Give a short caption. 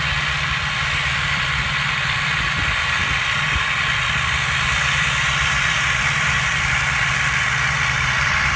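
Tractor diesel engine running steadily while pulling a plough, growing louder as the tractor approaches.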